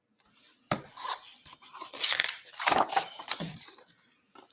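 Page of a hardcover picture book being turned and the book handled: paper rustling and sliding, with a sharp tap about a second in.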